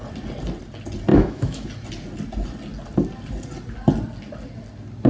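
Sticky slime being stirred in a stainless steel bowl, the stirring stick knocking sharply against the bowl four times, loudest about a second in and again near the end.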